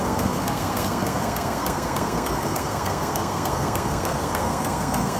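Stuart 10H single-cylinder horizontal model steam engine running steadily under steam: a continuous hiss with a rapid, even ticking from the engine's beats.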